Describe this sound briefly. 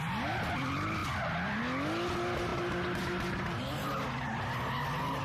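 Drift car's engine revving hard while its tyres screech in a long sideways slide.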